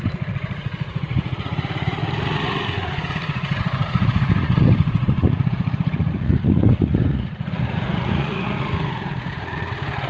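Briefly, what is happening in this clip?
Small commuter motorcycle engine running at low speed as it is ridden slowly in tight circles, the throttle opened in short bursts now and then.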